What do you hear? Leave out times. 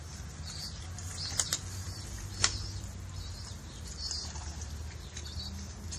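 Two cats crunching dry kibble: irregular crisp crunches and clicks, over a low background rumble.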